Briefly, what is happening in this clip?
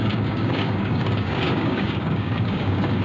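Running noise of a moving vehicle heard from inside.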